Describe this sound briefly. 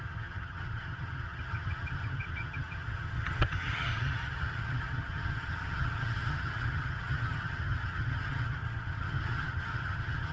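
Wind buffeting the microphone of a bicycle-mounted camera on a fast road descent, a steady low rumble mixed with road and tyre noise.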